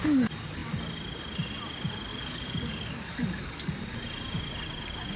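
Insects trilling, a high, finely pulsed steady trill that stops and starts again, over a string of short low falling calls about every half second. There is a brief louder low call just after the start.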